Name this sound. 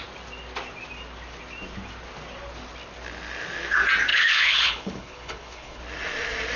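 quail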